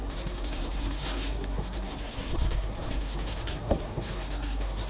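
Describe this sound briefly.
Felt-tip permanent marker writing on paper: irregular soft scratching strokes with small taps as the tip lifts and lands, over a faint steady low hum.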